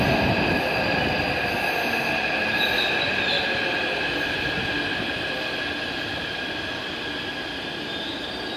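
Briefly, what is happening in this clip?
Taipei Metro C371 refurbished train pulling into an underground station and braking to a stop.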